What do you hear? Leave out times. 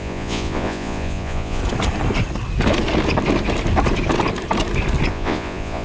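Electric mountain bike riding fast along a dirt forest singletrack: the tyres roll over packed earth and dry leaf litter in a steady rumble, and the bike clatters and rattles over the bumps and roots with many quick knocks.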